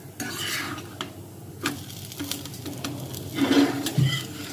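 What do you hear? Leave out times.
Metal spatula scraping and tapping on an iron tawa as two sandwiches are turned over, in several separate bursts. Low sizzling comes from the ghee-brushed papad sides landing on the hot griddle.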